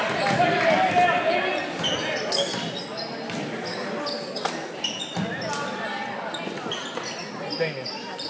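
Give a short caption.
Basketball bouncing on a hardwood gym floor during a game, with spectators' voices and shouts, echoing in the large hall.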